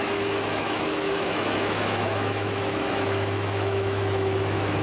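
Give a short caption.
A steady mechanical hum: a low drone with a higher tone held over it and an even rushing noise, unchanging in level.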